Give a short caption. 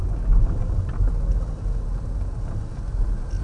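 Low, steady rumble of a car's engine and tyres heard from inside the cabin as it drives slowly down a street.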